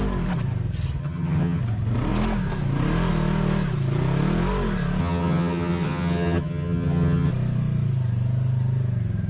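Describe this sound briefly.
Side-by-side UTV engine running under load on an off-road trail, its revs rising and falling again and again as the throttle is worked.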